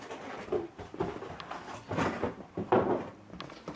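Packaging handled on a desk as a Samsung Series 9 laptop is taken out of its sleeve: irregular scraping and rustling with a few sharp knocks, the loudest about three seconds in.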